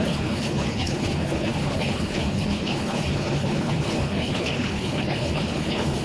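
Narrow-gauge park railway train running, heard from an open-sided carriage: a steady low rumble of wheels and running gear, with a few sharp clicks as the wheels pass over rail joints.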